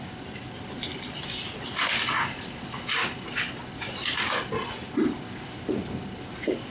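Dry-erase marker writing on a whiteboard. A run of short, irregular scratchy strokes starts about half a second in, with a few brief squeaks among them near the end.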